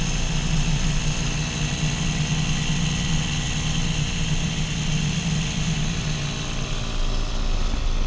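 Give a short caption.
Paramotor's backpack engine and caged propeller running steadily in flight.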